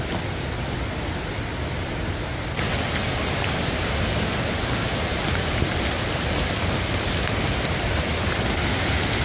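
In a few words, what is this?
rain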